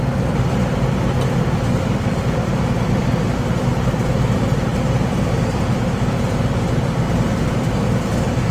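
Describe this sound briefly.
Steady low hum of rooftop air-conditioning equipment running.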